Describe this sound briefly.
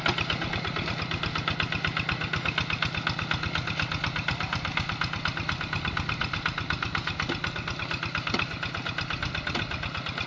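Single-cylinder diesel engine of a two-wheel hand tractor running steadily as it works a flooded paddy, with a fast, even chugging.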